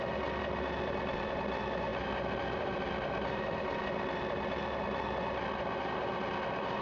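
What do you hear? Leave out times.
JCB 8080 ZTS excavator's diesel engine running steadily under load, heard from inside the cab, while the hydraulic arm works the bucket through topsoil.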